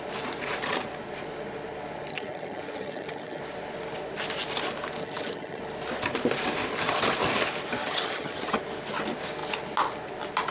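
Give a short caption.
Close-up eating sounds.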